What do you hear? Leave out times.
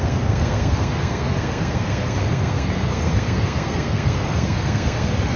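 Steady high-pitched insect drone over a low wind rumble on the microphone.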